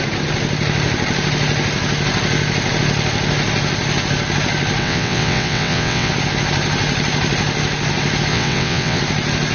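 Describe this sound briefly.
Band sawmill running steadily while its blade rips lengthwise through a log: a constant mechanical drone with a steady hum that does not change.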